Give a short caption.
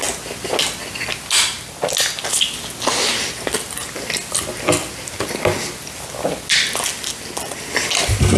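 Close-up eating sounds of a Hawaiian pizza slice dipped in ranch.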